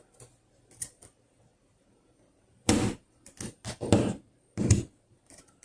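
Small metal lock parts and tools being handled as a Dom Plura lock cylinder is taken apart by hand: faint clicks at first, then several short, louder scraping clatters in the second half.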